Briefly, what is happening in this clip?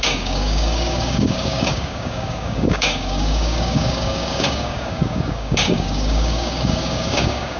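Ford F700's 6.1-litre gas V8 running steadily, driving the PTO hydraulic pump that works the Altec boom as it lifts the basket.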